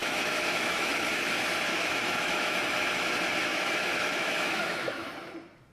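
Ninja Auto-iQ kitchen system's motor running steadily, its blades grinding cheese with a splash of milk in the food-processor bowl, then winding down and stopping near the end.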